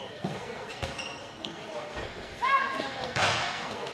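Handball match play in a sports hall: the ball bouncing on the court floor, brief high squeaks, and players' voices. About three and a half seconds in comes a sudden loud burst of noise that fades away.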